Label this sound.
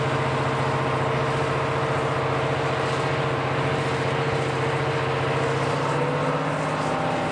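diesel locomotive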